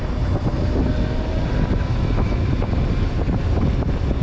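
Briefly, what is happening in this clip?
Wind buffeting the microphone of a moving RFN Rally Pro electric dirt bike, with a faint motor whine that glides up and down in pitch as the speed changes.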